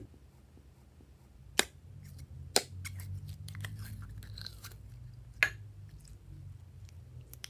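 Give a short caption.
Hands squeezing, kneading and stretching glossy glitter slime, making irregular sticky clicks and pops.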